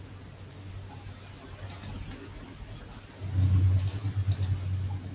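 Computer mouse clicking a few times, each click a quick double tick: once about two seconds in, twice around four seconds in, and again near the end. A low rumble sits under the later clicks.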